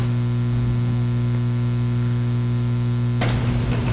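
Steady electrical mains hum in the audio feed, with a brief rustle near the end.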